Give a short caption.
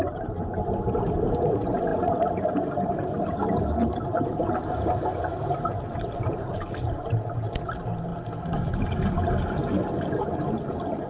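Underwater sound of scuba diving: exhaled bubbles from the diver's regulator gurgling and rushing past the camera.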